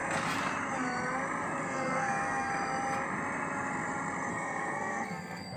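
JCB 3DX backhoe loader's diesel engine running under load as the backhoe arm digs, with a steady whine that dips and rises slightly as the hydraulics work.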